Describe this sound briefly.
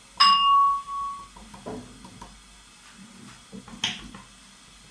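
Paintbrush working on paper: soft scratchy strokes and light taps scattered throughout.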